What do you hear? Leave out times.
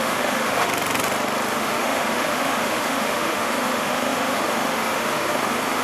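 A wood splitter's small 5 hp gas engine runs steadily, driving a newly replaced two-stage hydraulic pump as the wedge is pushed down through oak rounds.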